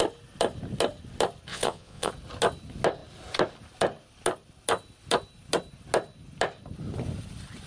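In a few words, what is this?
hammer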